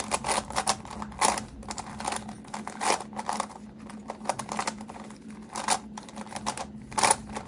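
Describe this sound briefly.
Hanoiminx plastic twisty puzzle being scrambled by hand.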